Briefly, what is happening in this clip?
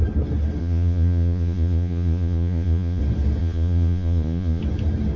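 Combine harvester running, heard from inside its cab: a steady low engine drone with light clicks.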